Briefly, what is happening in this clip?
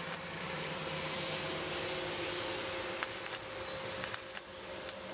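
Stick-welding arc crackling and hissing as an electrode is run on steel tubing, breaking off briefly a few times and restarting.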